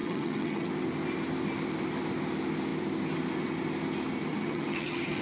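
Wake boat's inboard engine running steadily under the rushing of its churning wake. About four and a half seconds in, a louder rushing hiss joins.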